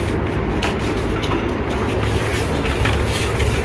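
Pages of a paper LEGO instruction booklet being turned, a few soft papery rustles and flicks over a low steady hum.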